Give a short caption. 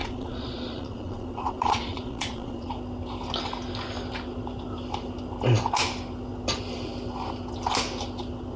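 Kitchen scissors snipping and crunching through a roast chicken's skin and rib bones: a string of separate sharp snips.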